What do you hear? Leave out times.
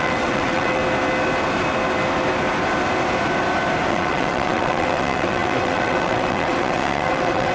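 ChS4T electric locomotive running slowly, its cooling fans and electrical equipment giving a loud, steady hum of several whining tones over a noisy rush.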